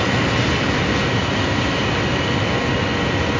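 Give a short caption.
Steady mechanical hum and rumble with a few constant whining tones, unchanging throughout.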